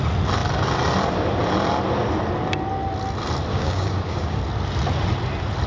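Demolition derby car engines running in an arena, a steady low rumble with revs rising and falling now and then.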